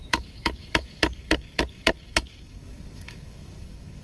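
Wooden baton striking the spine of a Delta Whiskey Viper bushcraft knife, driving the blade down through a piece of wood on a stump: eight sharp knocks, about three a second, that stop about two and a half seconds in.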